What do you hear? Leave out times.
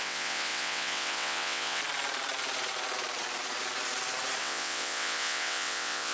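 Helicopter rotor and turbine engine running loud and steady.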